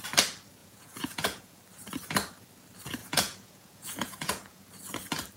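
Baseball cards being slid off a stack one at a time, faint soft flicks about once a second.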